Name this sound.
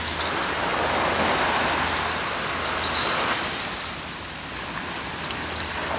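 ocean waves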